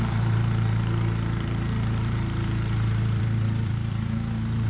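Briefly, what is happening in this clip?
Honda HRC216 walk-behind mower running steadily under cutting load, its single-cylinder Honda GXV160 engine giving a constant low hum.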